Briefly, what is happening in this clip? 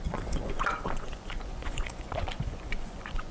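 A person eating spicy seafood kalguksu (knife-cut noodles) close to the microphone: five short, loud slurps spread through the stretch, with wet chewing and mouth smacking between them.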